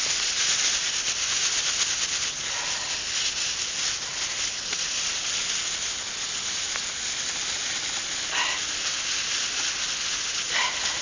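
Clear plastic bag holding soapy water and a piece of clothing being shaken and kneaded by hand to wash it: a steady crinkling, swishing rustle of the plastic with the water moving inside, starting suddenly and easing off near the end.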